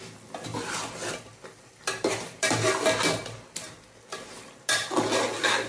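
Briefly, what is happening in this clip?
Aluminium pot lid lifted off with a clank.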